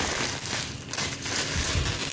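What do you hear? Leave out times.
Thick bubble wrap and plastic packing being pulled off a box and crumpled by hand.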